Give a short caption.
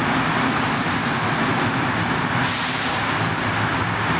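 NS Plan T (Mat'64) electric multiple unit pulling into a station platform and slowing.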